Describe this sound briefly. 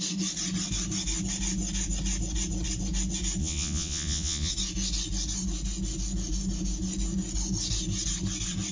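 Kitchen knife blade being ground back and forth on the coarse side of a Norton Crystolon silicon-carbide bench stone.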